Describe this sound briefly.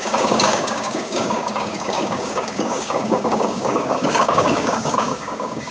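Clattering and knocking of cardboard cartons being shifted and stacked, mixed with the rattle of a pallet jack on a concrete floor, a busy, uneven racket with many small knocks.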